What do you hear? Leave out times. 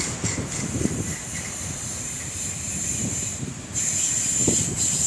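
Freight train of autorack cars rolling past.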